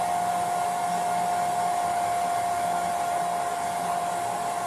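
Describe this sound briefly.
Handheld hair dryer running steadily: a continuous blowing hiss with a steady motor whine, its level wavering slightly as the dryer is moved about.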